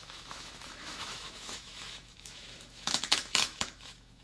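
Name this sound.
bubble wrap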